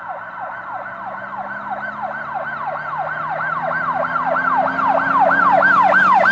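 Siren in a fast yelp, its pitch sweeping up and down about three times a second and growing louder, over a low steady tone; it cuts off suddenly near the end.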